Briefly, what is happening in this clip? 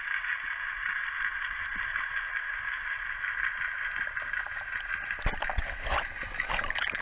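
Underwater sound picked up by a diver's camera.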